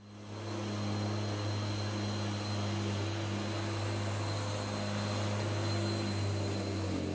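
Sterwins corded electric lawn mower starting up and running steadily as it is pushed over grass: a low motor hum with a thin high whine, dipping slightly in pitch near the end.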